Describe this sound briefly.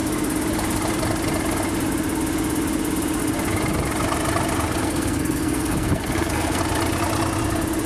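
Network Rail Class 97/3 diesel locomotive, a rebuilt Class 37 with an English Electric V12, pulling away under power with a test train.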